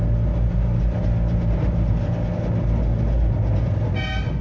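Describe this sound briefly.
Blackpool Balloon double-deck tram 715 running on its tracks, heard from the front cab: a steady low hum of the motors with the wheels rolling on the rails.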